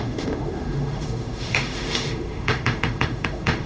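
Small plastic pot of Brusho watercolour crystals being handled: one sharp click, then a quick run of about six light clicks and taps near the end.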